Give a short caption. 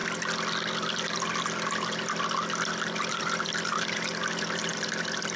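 Water trickling and splashing as it cascades down through the tiers of plastic-bottle planters of an aquaponics sculpture into the fish tank below, over a steady low hum.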